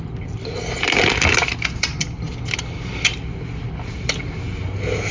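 Frozen ice pop being bitten and chewed close to the microphone. A dense burst of crunching comes about a second in, followed by scattered sharp crackles of ice.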